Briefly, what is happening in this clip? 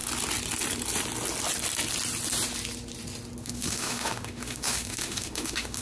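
Plastic packaging and a rolled diamond-painting canvas crinkling and rustling as they are handled and unrolled, with irregular crackles.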